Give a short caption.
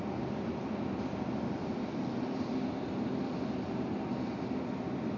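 Steady low rumble with a faint hum: supermarket background noise, no speech.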